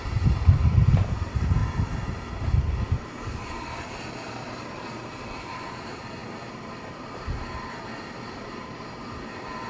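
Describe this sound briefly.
The Dyvee KAKA G400 coffee roaster's small electric motor running steadily, turning the empty glass drum: the motor works.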